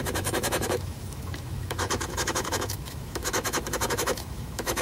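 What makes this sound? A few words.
scratch-off ticket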